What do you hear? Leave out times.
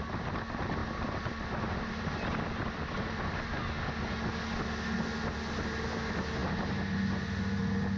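Evinrude outboard motor running steadily at speed, with the rush of the boat's wake and wind buffeting the microphone.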